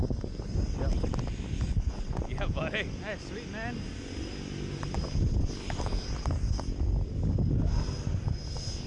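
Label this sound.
wind noise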